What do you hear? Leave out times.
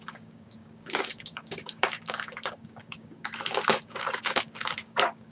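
Packaging being handled and unwrapped.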